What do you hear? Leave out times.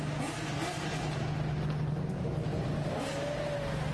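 Ferrari Enzo's V12 engine with a Tubi exhaust idling, a loud steady low note that holds level throughout.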